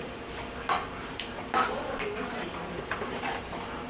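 Metal ladle clicking against a kadai while simmering greens are stirred: about six sharp, irregularly spaced clicks.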